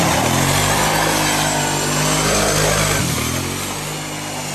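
Kawasaki Prairie 650 ATV's V-twin engine revving as the quad spins in tight turns on wet pavement. The revs rise and fall twice, and the engine settles lower in the last second or so.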